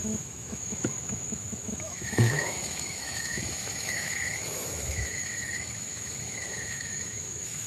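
Steady high-pitched insect drone from the riverside swamp. A few seconds in, some animal gives about five short, evenly spaced calls, and there is a single dull thump near their start.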